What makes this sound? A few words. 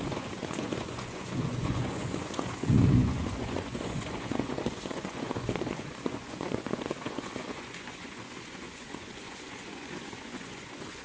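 rain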